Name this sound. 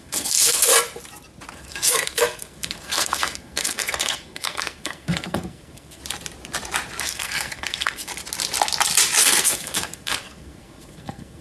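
paper wrap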